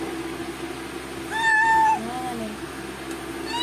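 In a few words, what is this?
cat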